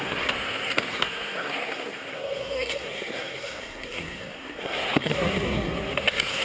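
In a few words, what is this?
ice skates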